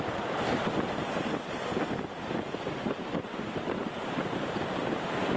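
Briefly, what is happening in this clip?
Wind buffeting the microphone: a loud, gusty rushing that rises and falls throughout.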